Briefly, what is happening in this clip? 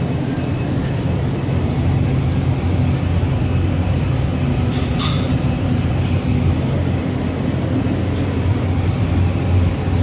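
KBA Rapida 74 sheetfed offset press running, its inking rollers turning, giving a steady mechanical hum.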